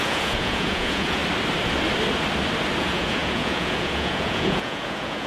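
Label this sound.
hiss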